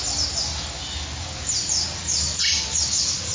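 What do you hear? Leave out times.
Many small birds chirping in the trees.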